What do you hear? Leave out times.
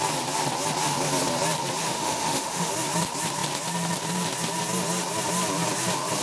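Petrol string trimmer (weed eater) engine running at cutting speed while its line cuts through tall grass. The engine note wavers slightly up and down as it works.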